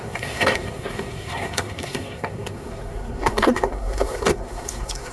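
Steady low rumble inside a moving car, with a series of sharp clicks and small rattles, the loudest near the end, from a hand rummaging low beside the driver's seat for a pill bottle.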